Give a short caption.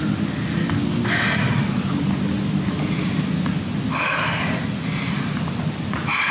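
A woman breathing hard after lifting a 22 kg kettlebell.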